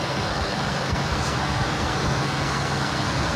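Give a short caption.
Steady, even rushing background noise picked up by the altar microphone.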